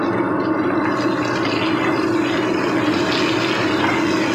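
Dried salted baby squid, sliced chilies and aromatics sizzling in hot oil in a wok, with spatula stirring getting under way about a second in. A steady low hum runs underneath.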